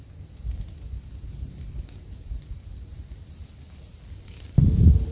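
Low rumble of wind on an outdoor microphone, faint at first, then suddenly much louder about four and a half seconds in.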